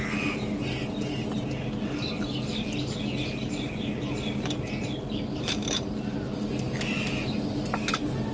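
Birds chirping outdoors over a steady low hum, with a few sharp clicks about five and a half and seven and a half seconds in.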